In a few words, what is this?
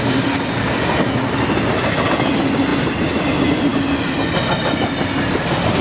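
freight train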